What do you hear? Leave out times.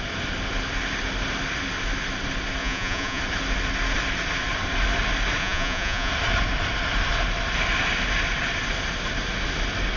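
Snowmobile engine and track running steadily at trail speed, with wind rumble on the microphone.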